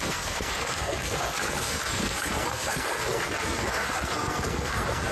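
Water sloshing and splashing close to the microphone, a dense run of small crackles and splashes with some wind on the microphone.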